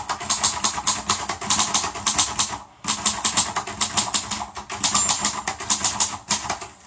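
Fast, even clicking like typing on a keyboard, about five clicks a second, in two runs of roughly three seconds each, fading out near the end.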